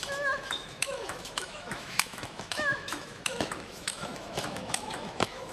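Table tennis rally: the ball is struck back and forth by the paddles and bounces on the table in quick, irregular sharp clicks, during a long doubles rally.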